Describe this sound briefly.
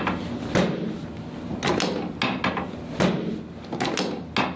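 Chiropractic drop table's drop section clacking down under repeated hand thrusts on the sacrum.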